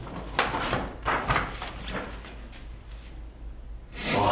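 A few soft knocks and rustles, then a near-quiet stretch, and near the end a group of people starting to laugh.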